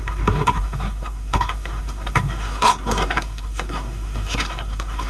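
Small clicks, taps and light rattles of hands handling the plastic front panel and circuit board of a Teac cassette deck, with one sharper knock about two and a half seconds in.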